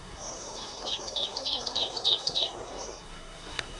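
A bird singing a quick run of about seven repeated high chirps over a soft background hiss, starting about half a second in and stopping around three seconds in.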